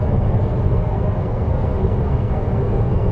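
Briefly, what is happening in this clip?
Running sound of a JR Hokkaido 733 series electric train heard from inside its motor car, MoHa 733-1002. Wheels on rail and traction equipment keep up a steady low rumble as the train runs at an even pace.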